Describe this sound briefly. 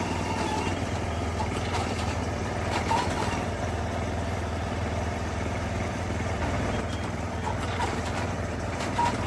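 Engine of a Sasaki NU425 ride-on garlic planter running steadily.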